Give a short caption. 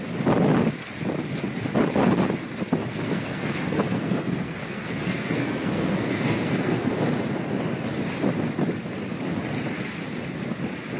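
Strong, gusty wind buffeting the microphone, with waves breaking and splashing over a low jetty at the water's edge.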